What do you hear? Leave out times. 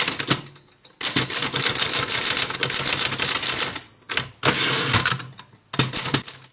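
Torpedo 6 manual typewriter being typed on.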